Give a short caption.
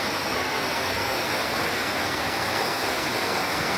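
Steady rushing of churned water in a moving river motor ship's wake, mixed with wind, an even noise without breaks.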